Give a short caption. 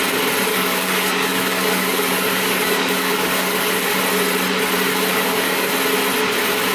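Fiber laser marking machine with rotary attachment running while it marks a metal rod.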